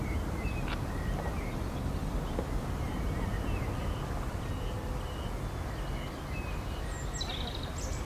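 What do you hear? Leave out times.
Outdoor ambience.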